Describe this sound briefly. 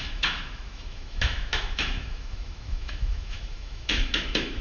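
Wet cement-sand plaster being slapped onto a brick wall by a gloved hand.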